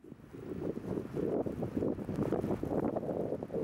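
Strong wind buffeting the microphone in irregular gusts outdoors in snow.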